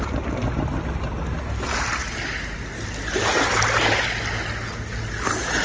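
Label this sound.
waves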